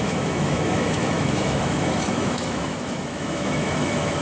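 Rice husk pellet mill and its production line running under load: a loud, steady mechanical din with a low rumble and a few faint ticks.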